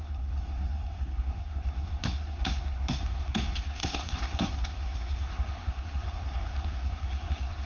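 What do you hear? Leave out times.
Machete chopping at a nipa palm fruit cluster.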